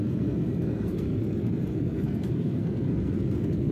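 Steady low rumble of jet engines and rushing air inside an Airbus A320's passenger cabin, heard on the descent to land.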